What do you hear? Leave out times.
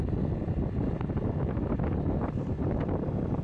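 Wind buffeting the microphone in a loud, steady, gusty rumble, over the wash of ocean surf breaking on the beach.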